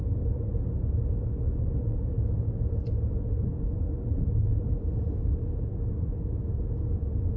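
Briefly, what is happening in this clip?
Road noise heard inside a moving car.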